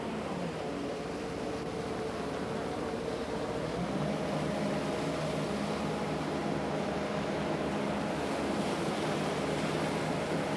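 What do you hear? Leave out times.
Motorboat engine running under way over the rush of water and wind.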